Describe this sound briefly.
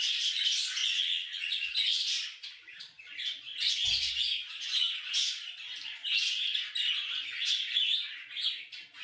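Budgies (budgerigars) chirping and warbling in a dense, almost unbroken stream of chatter.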